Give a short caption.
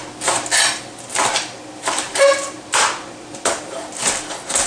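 Chef's knife slicing a red bell pepper into strips on a plastic cutting board.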